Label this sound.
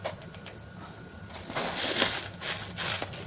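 meat mixing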